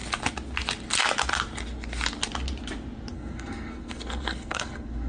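Foil wrapper of a Pokémon card booster pack crinkling and crackling as it is torn open and the cards are pulled out, loudest about a second in. After about three seconds it goes quieter, with only a few soft ticks as the card stack is handled.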